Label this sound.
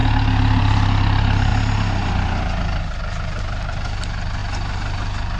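diesel engine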